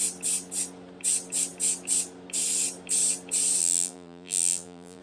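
Aerosol can of Rust-Oleum flat black spray paint spraying into a small cup in about a dozen short hissing bursts, a few of them longer around the middle. A steady low hum runs underneath.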